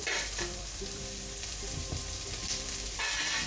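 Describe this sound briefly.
Butter sizzling in a non-stick frying pan while sliced button mushrooms are scraped in off a cutting board and stirred with a spatula.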